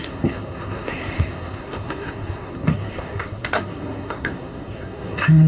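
Scattered light clicks and taps over a low steady hum, with a short, low, steady tone sounding just before the end.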